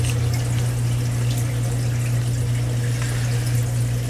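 Water trickling and splashing over a steady low hum, with faint scattered ticks: coral frags in a cup of dip being squirted with a baster.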